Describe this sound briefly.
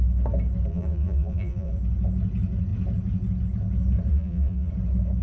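Low road rumble and scattered rattles and knocks of a boat riding on its trailer while towed behind a pickup truck, heard from the boat's deck.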